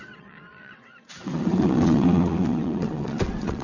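Diaphone foghorn sounding one loud, low blast that starts about one and a half seconds in, after a brief quiet with faint high chirping calls. Near the end a run of sharp cracks and knocks sets in.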